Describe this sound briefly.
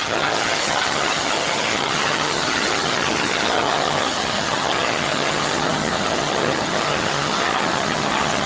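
Pressure washer jet spraying water onto a truck's engine and chassis: a loud, steady hiss of water.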